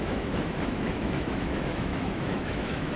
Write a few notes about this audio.
CSX Freight train passing recorded with H4n Zoom